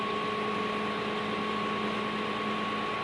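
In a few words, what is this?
fire pump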